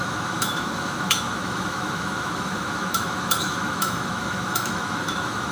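Metal spoon clinking against a ceramic soup bowl while eating from it: several light, irregularly spaced clinks over a steady background noise.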